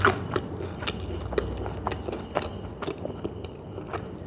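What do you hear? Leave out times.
Close-up eating sounds of chow mein and batter-fried chicken: crunchy bites into the fried batter and wet chewing, with many small crackles and mouth clicks.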